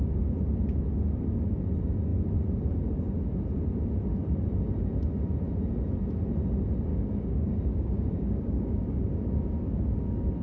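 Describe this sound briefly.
Airbus A321neo's Pratt & Whitney PW1100G geared turbofan engines spooling up to take-off thrust, heard from inside the cabin.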